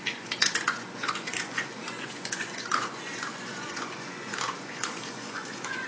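Dachshund mouthing and chewing, with irregular wet smacking clicks.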